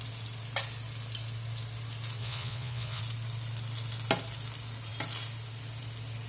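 Banana fritters deep-frying in hot oil in a pan, with steady crackling and sizzling; the stove has just been switched off and the oil is still hot. A metal spatula turning the fritters clicks against the pan twice, about half a second in and past the middle.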